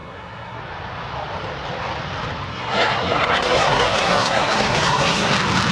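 F-14D Tomcat's twin General Electric F110-GE-400 turbofans in full afterburner, a jet roar building as the fighter approaches. About two and a half seconds in it turns suddenly much louder, with a dense crackle and a deepening rumble.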